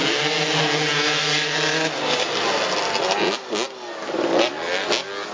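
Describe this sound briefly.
Several motoball motorcycles' engines running and revving together, their pitches constantly rising and falling as the riders accelerate and back off around the pitch.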